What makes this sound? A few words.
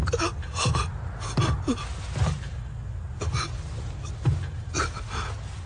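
gasp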